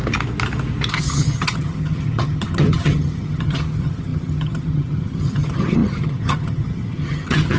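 Scattered clicks and knocks of hard plastic being handled: a drill and a 3D-printed shredder housing bumped and set in place, with a sharp double knock about two and a half seconds in and another pair near the end. No motor runs.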